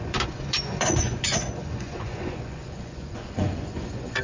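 Several short knocks and clicks inside a vehicle cab, bunched in the first second and a half and then twice more near the end, over a steady low hum.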